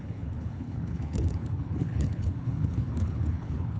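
Wind buffeting the microphone and road rumble from a moving bicycle: a steady low rumble with a few faint light clicks.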